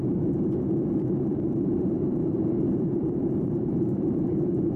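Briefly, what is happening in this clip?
Steady, low-pitched cabin noise inside a Boeing 737-800 airliner in flight: its engines and the airflow over the fuselage, unchanging throughout.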